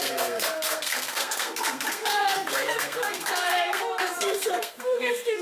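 Hands clapping in a quick, continuous run of claps, with excited voices calling out over it.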